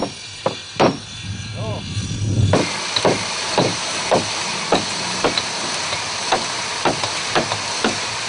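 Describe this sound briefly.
Woodworking at a wooden boat build. First comes a string of sharp chopping blows on timber.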